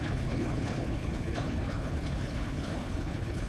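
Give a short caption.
Empty freight hopper wagons rolling past, their steel wheels clattering irregularly over the rail joints above a low rumble.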